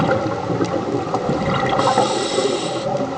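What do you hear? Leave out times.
Scuba breathing through a regulator heard underwater.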